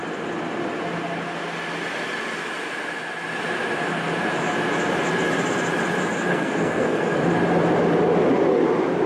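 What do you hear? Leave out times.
East Midlands Trains Class 222 Meridian diesel multiple unit running along the platform, its underfloor diesel engines humming steadily under the rumble of the train.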